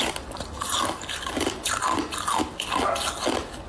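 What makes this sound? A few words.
ice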